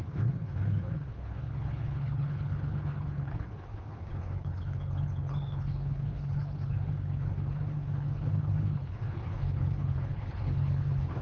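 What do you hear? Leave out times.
1947 Ford street rod's Chevrolet engine running as the car drives up and pulls in, getting louder as it comes closer.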